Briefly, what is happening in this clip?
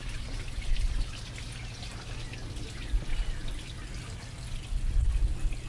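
Water steadily trickling and dripping into a garden pond.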